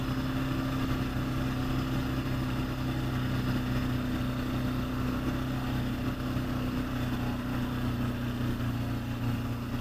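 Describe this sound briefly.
ATV engine running steadily at low speed, an even hum from the machine carrying the camera.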